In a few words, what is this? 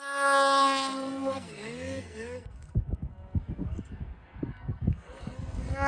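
snowmobile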